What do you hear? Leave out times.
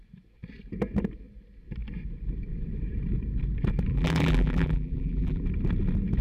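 Bicycle riding along a tarmac path, heard through a handlebar-mounted camera: a low rumble of wind and road vibration with sharp clicks and knocks from the rigid mount.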